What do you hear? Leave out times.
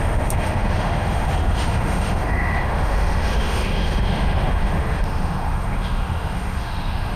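Wind buffeting the microphone as an uneven low rumble, with faint short bird calls now and then.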